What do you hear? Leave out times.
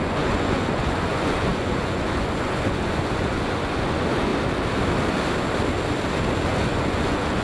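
Steady rush of air and propeller noise on the onboard camera of a Bixler 3 electric RC plane in flight, with a thin high whine coming and going.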